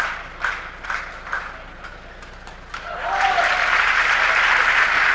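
Badminton spectators clapping in unison, about two claps a second, which die away a little over one and a half seconds in. After a short lull, the crowd breaks into loud applause as the point is won.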